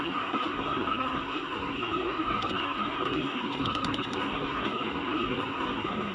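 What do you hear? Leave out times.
A steady mechanical whirring with a constant high whine and scattered faint ticking.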